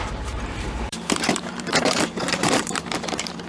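A quick run of clicks and rattles from a metal wiring-harness bracket and its connectors being handled, starting about a second in and stopping shortly before the end.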